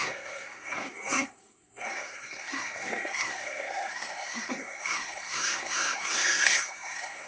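RGT Bowler 1/10-scale RC crawler's electric motor and gear drivetrain whining as it creeps up a wooden ramp, the pitch wavering up and down with the throttle. The whine stops briefly about a second in, then climbs to its highest pitch near the end before dropping away.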